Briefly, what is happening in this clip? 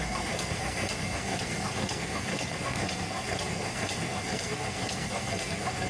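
Automatic bag-packing machine with a thermal transfer overprinter running in production.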